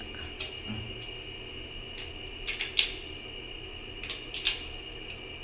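Sharp clicks and knocks of hard plastic parts being handled and fitted: a toilet's drain pipe and mounting bracket set on a tiled floor. The loudest are right at the start and twice more around two and a half and four and a half seconds in, over a steady faint high-pitched tone.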